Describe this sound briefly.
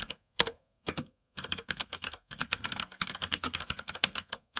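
Computer keyboard typing.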